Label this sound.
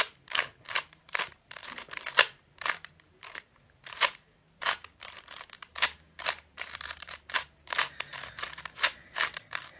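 Rubik's Cube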